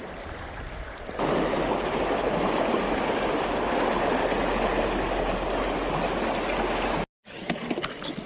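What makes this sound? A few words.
river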